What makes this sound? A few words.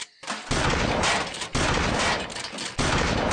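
shotgun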